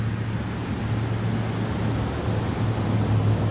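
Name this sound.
machine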